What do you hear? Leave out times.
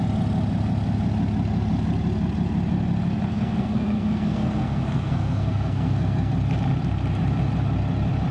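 Cummins diesel engine idling steadily.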